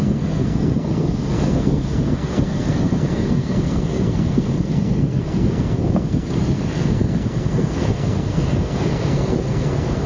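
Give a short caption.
Car being driven: a steady low engine and road-noise rumble with no change in pace.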